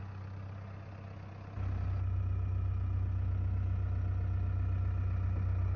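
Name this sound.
diesel engine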